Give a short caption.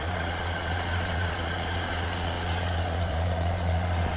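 A heavy vehicle's engine running steadily, a loud, even low drone with no change in speed.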